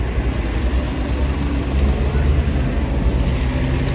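A car engine running close by, a low steady hum that strengthens about one and a half seconds in, over general street noise.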